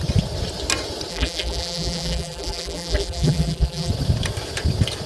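Fish bondas deep-frying in a pan of hot oil, the oil bubbling and sizzling steadily while a wire-mesh skimmer stirs through it, with scattered light clicks.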